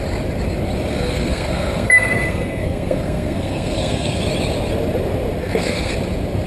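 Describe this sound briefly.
1/8-scale electric RC buggies racing on an off-road track: a steady outdoor hiss with faint high whines from the cars' electric motors, rising and falling as they accelerate and brake.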